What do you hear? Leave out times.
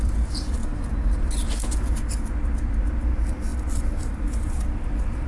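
A knife cutting a fillet off a skinned triggerfish on a wooden board: scattered small scratching clicks as the blade works along the bones, over a steady low hum.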